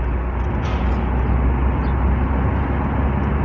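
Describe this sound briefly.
Car driving, heard from inside the cabin.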